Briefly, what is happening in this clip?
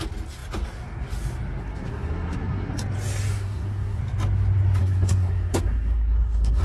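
Scattered clicks, taps and rattles of a screwdriver and wiring being worked at a truck's dashboard fuse panel, over a steady low rumble.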